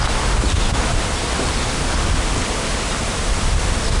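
Footsteps of a person walking on a paved path, heard as irregular low thumps over a steady outdoor hiss.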